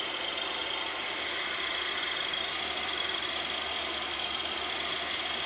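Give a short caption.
Makita LS1040 mitre saw's electric motor, fitted with a new DCA replacement armature, running steadily at full speed with a high whine.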